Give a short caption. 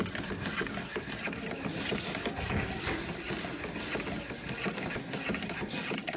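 Hand-cranked wooden linkage model, a crank wheel driving a bolted wooden leg and fin, rattling and clicking continuously as it is turned, its loose wooden joints knocking.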